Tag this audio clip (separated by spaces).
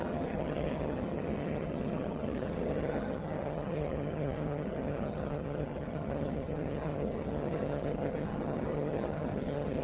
arrival international hall binaural indoor airplane field-recording ambience baggage journey plane trip airport passenger person terminal environment train transport ambient tourism aircraft speech record jet travel tourist traveler departure vacation